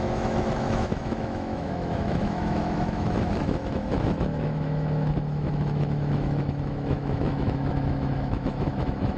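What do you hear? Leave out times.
Motorcycle engine running while riding at speed, its pitch shifting up and down with throttle and gears, over a steady rush of wind on a camera mounted by the front fork.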